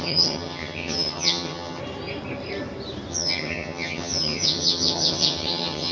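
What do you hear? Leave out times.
Budgerigars chirping: a few single high, downward-sliding chirps.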